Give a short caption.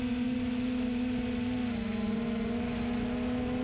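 Electric motors and propellers of a small remote-control aircraft, heard from on board: a steady buzzing hum that shifts pitch a few times with the throttle, over a constant wind rumble.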